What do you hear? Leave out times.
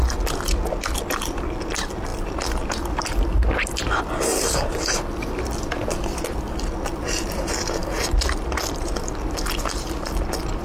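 Close-up eating sounds: biting and chewing soft fish cake from skewers in chili sauce, with many quick wet clicks and smacks of the mouth and a few longer sucking slurps.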